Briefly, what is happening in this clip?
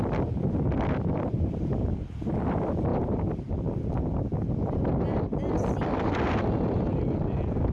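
Wind buffeting a phone's microphone: a loud, steady low rumble with small gusty dips.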